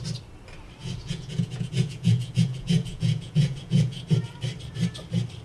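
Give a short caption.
Razor blade scraping calcium deposits off aquarium glass in rapid back-and-forth strokes, stopping briefly a few times.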